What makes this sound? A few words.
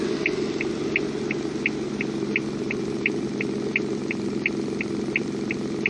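turn signal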